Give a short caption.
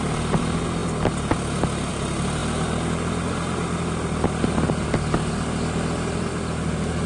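Deutz-Fahr 70 hp tractor's diesel engine running steadily under load as it pulls a heavy rotavator through mud.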